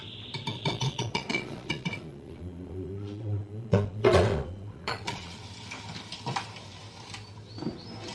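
Wire whisk clicking against a small metal saucepan of chocolate cream in a quick run of taps. Then come a few louder knocks and clinks of kitchenware being set down, the loudest about four and a half seconds in, and a few single clinks near the end.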